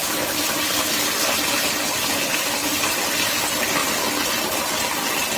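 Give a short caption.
Kitchen faucet running into a stainless steel sink, the stream splashing over tomatillos being rinsed.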